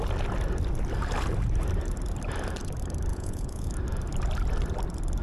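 River water lapping and swishing close by, over a low steady rumble.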